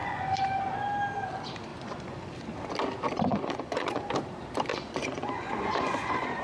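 A rooster crowing: one held call near the start and a longer one in the second half. A cluster of sharp clicks and knocks falls in the middle and is the loudest sound.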